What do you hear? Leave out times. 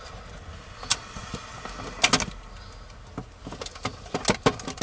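Hands rummaging through a tangle of cables and their plastic connectors.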